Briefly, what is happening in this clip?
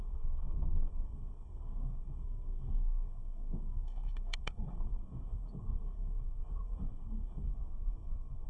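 Off-road vehicle's engine running at low speed, heard from inside the cabin as a steady low rumble, with the body knocking and rattling over the rutted track.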